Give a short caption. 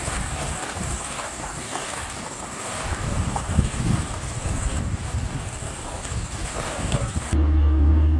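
Wind and water noise.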